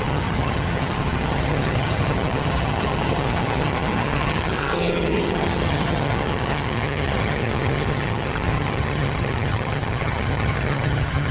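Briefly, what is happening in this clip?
Steady typhoon rain and wind over a wet road.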